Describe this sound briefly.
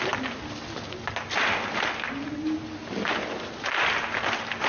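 Dry brushwood twigs rustling, crackling and snapping as bundles of them are handled and pressed down as a twig floor covering in a tent kåta. The crackles come irregularly.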